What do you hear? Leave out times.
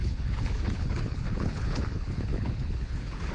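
Wind buffeting the microphone on a fast mountain-bike descent, with the tyres rolling and skidding over loose, dusty dirt and rocks. Frequent sharp clatter and knocks come from the bike over rough ground.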